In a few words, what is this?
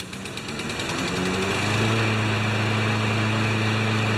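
lawn mower engine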